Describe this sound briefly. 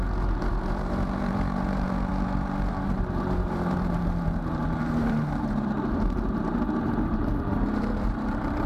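Datsun 510 race car's four-cylinder engine at racing speed, heard from inside the cockpit over steady road and wind noise. Its pitch rises and falls with throttle and gear changes.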